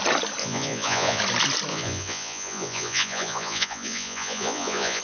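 Feet wading through shin-deep floodwater, sloshing with a few short splashes, under voices calling and talking and a steady high-pitched insect drone.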